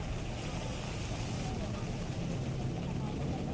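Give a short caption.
Busy city street ambience: a crowd of passers-by talking and walking, over a steady rumble of traffic.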